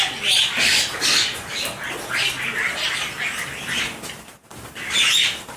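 A flock of common mynas calling, many short harsh chattering calls overlapping one another, with a brief break about three-quarters of the way through.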